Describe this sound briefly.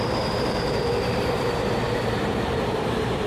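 Interior running noise of a Tokyu 5080 series subway train: a steady rumble of wheels on rail.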